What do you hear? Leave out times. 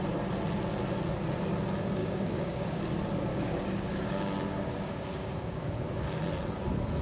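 Helicopter hovering while it works a suspended aerial tree-trimming saw.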